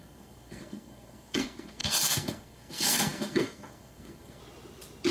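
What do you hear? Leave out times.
Eggstractor egg peeler being pushed down by hand again and again, forcing a hard-boiled egg through it.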